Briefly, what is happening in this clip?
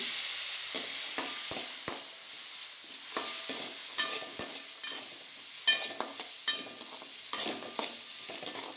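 Vegetables sizzling in oil in a metal kadai.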